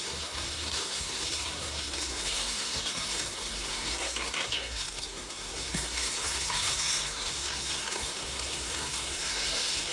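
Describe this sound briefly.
Sliced onions sizzling steadily as they sauté in a hot stainless steel pot.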